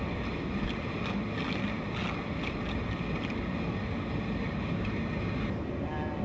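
Floating jet aerator running: steady motor noise with water churning and splashing where its jet discharges into the channel, with a few crackling splashes in the first half. The hiss quietens slightly about five and a half seconds in.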